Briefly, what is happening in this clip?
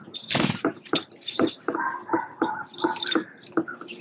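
Backyard songbirds chirping.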